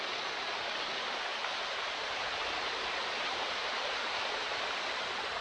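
Radau waterfall: a steady, unbroken rush of water cascading down a rock face.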